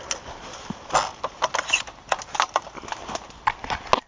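Footsteps crunching through dry fallen leaves: a run of quick, irregular steps, with a couple of sharper knocks near the end.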